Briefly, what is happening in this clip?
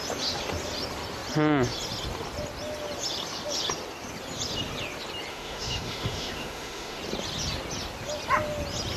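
Birds chirping over a quiet rural background.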